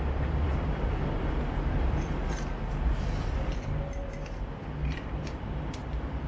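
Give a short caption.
Steady low rumble of distant city traffic.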